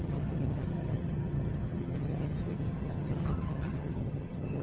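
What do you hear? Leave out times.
Cars of a long CN freight train (covered hoppers and tank cars) rolling past with a steady rumble.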